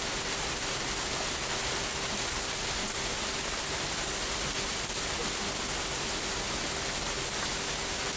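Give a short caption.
Steady rain falling, an even hiss with scattered small drop ticks.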